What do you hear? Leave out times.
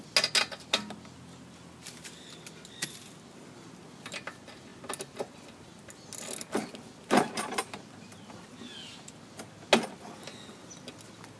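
Metal hand tools clinking and clanking against a Briggs & Stratton lawn mower engine as its spark plug is taken out: scattered sharp metallic clicks and knocks.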